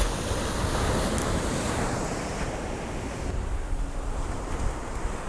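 Surf washing steadily onto the beach, with wind buffeting the microphone in an uneven low rumble.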